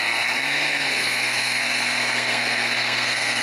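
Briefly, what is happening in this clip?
Turbocharged Zetor tractor's diesel engine running steadily under heavy load as it pulls a weight-transfer sled, heard as a dense, hissy, unbroken noise.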